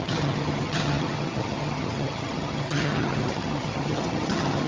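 Volleyball struck by players' hands and forearms during a serve and rally: four sharp slaps, the first two under a second apart and the others about two and one and a half seconds later, each echoing in a large sports hall.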